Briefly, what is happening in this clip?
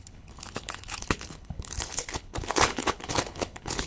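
Plastic packaging being crinkled and torn by hand as the parts of a card model kit are unwrapped: irregular crackles and rustles.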